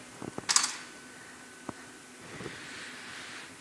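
Low background noise of a glassblowing hot shop, with a few faint sharp clicks and a brief high hiss just before a second in.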